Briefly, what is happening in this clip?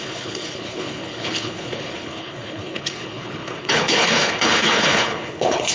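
Chicken pieces and tomato paste sizzling in a hot pot as they are stirred, with utensil scrapes and clicks against the pan.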